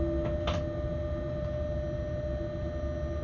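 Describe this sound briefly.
Locomotive cab interior while running light at low speed: a steady low rumble with a constant whine, broken by sharp clicks and knocks from the wheels passing over rail joints and points, and a few brief high squeaks.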